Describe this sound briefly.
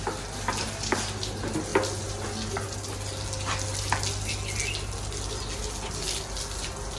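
Water from a hose spraying onto a cow's hide and splashing onto a wet concrete floor: a steady hiss of running water broken by irregular splatters.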